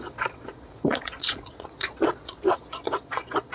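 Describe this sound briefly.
Close-miked chewing and biting.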